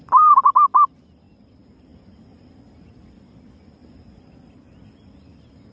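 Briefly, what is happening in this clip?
Zebra dove (perkutut) cooing.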